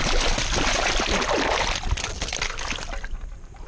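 Water splashing and sloshing as a hooked striped bass thrashes while being landed, busiest over the first two and a half seconds, then dying down.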